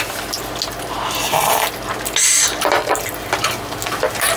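Eating sounds at a table: chewing, with small clicks and taps of forks on plates. A brief noisy burst comes about two and a half seconds in.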